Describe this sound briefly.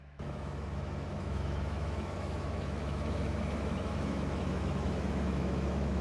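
Diesel engine of a rail-mounted excavator running steadily.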